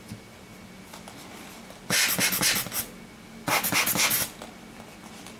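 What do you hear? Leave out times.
Hand-squeezed rubber air blower puffing dust off a camera lens element.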